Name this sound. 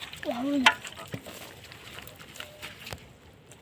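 voice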